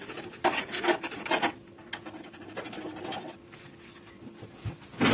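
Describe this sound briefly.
Irregular scratching, clicks and knocks of hands handling the metal parts and wiring inside an opened gas water heater.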